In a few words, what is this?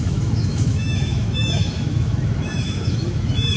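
animal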